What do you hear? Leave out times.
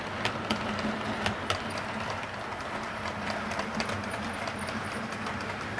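OO gauge model train running past along the layout's track: a steady hum and rolling noise with many sharp clicks of the wheels over rail joints.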